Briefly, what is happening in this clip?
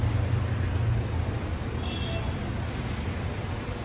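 Bus interchange ambience.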